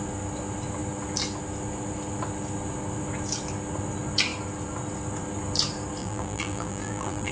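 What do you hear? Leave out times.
Close-up chewing of braised egg and rice.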